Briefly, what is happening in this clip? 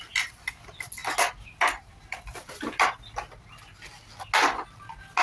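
Irregular clicks and knocks of hard plastic stick-vacuum parts (motor unit, dust cup, filter) being handled and taken apart.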